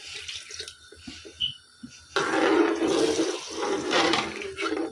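Cups of water poured into a pot of simmering potato-and-pea broth, splashing into the liquid, as measured water is added for pulao. One pour trails off in the first second, then a louder pour runs from about two and a half seconds in for over two seconds.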